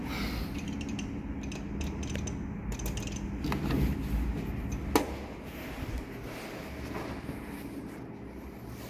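1980 IFMA traction elevator arriving while its doors are opened by hand: a run of clicks and clatter, a rumble, then one sharp metallic clack about four and a half seconds in, over a steady low hum.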